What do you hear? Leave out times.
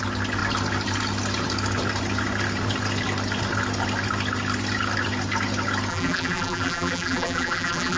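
Water pouring from a return pipe into a raised koi pond, splashing and trickling steadily, with a steady low hum underneath.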